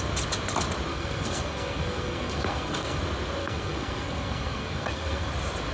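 Tennis ball struck by rackets and bouncing on a hard court: a few sharp, widely spaced knocks, the clearest about two and a half seconds in, over steady outdoor background noise.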